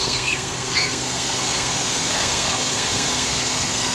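Steady wash of ocean surf, with a few short bird chirps in the first second.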